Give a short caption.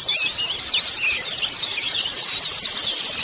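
A flock of white-eyes (pleci) twittering together in a constant, dense chatter of many overlapping high, quick chirps. This is the flock call used as a lure to get caged white-eyes to start singing.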